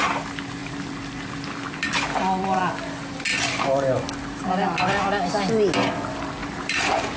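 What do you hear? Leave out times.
Metal spatula stir-frying pork filling with dark soy sauce in a wok, scraping and turning it with a sizzle.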